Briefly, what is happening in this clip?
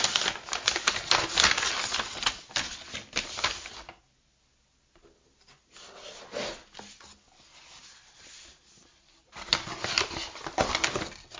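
Cardboard shipping box being opened and its paper packing sheets handled: irregular rustling, crinkling and scraping of cardboard and paper, with sharp clicks and a few dull knocks.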